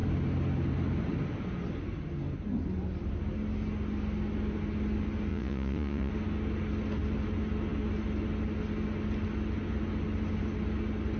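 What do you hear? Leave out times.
Class 159 Sprinter diesel multiple unit heard from inside the passenger saloon: its underfloor Cummins diesel engine and transmission drone over a rumble of wheels on rail.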